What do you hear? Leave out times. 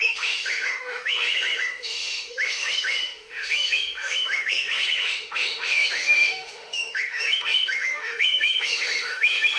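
Bird-lure recording played from a sound machine.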